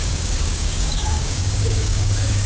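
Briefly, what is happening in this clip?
Broccoli, green beans and sliced sausage sizzling in a frying pan while being stirred, a steady hiss over a constant low hum.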